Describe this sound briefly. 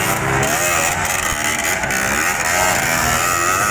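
Dirt bike engine revving up and down again and again, the throttle worked hard on a steep muddy climb.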